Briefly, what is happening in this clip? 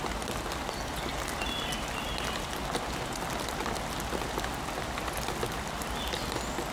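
Steady rain falling, with individual raindrops striking close by as sharp, irregular ticks over the even hiss.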